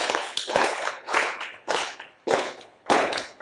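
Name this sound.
hand clapping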